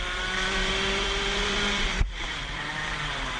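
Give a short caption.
Rotax Max 125cc two-stroke kart engine at racing speed, heard onboard. Its pitch climbs steadily along each straight and drops sharply as the throttle is lifted for corners, several times over.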